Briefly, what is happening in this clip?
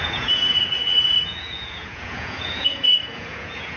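Steady hiss of heavy rain mixed with the rumble of road traffic, heard from inside a vehicle.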